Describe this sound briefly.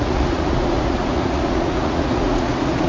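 Steady rushing of a mountain river running over rocks and rapids.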